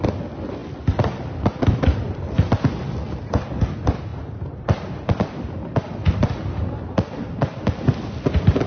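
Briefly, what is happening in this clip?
Aerial fireworks display: many sharp bangs of bursting shells in quick, irregular succession over a continuous din of further bursts.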